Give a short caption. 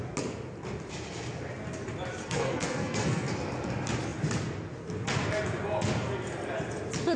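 Basketballs bouncing on a hardwood gym floor, irregular thuds echoing in a large gymnasium, over background voices.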